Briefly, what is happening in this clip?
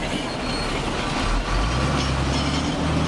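Heavy diesel construction machinery running, its engine note rising and falling.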